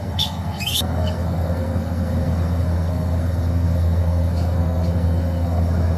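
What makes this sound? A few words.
whistling duck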